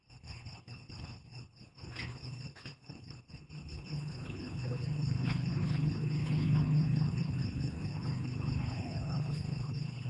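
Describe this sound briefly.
Crickets chirping in a steady, fast-pulsing high trill.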